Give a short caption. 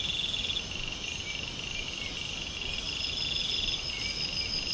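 Night insects chirping in steady, evenly repeating high pulses.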